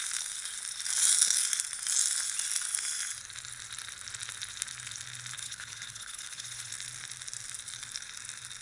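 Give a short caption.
Chopped tomatoes sizzling as they fry in a tiny metal cooking pot, stirred with a small spoon.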